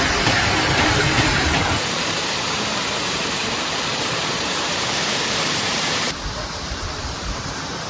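Stream water rushing and spilling over a small concrete weir in a steady wash of noise. It drops suddenly in level about one and a half seconds in and again about five and a half seconds in.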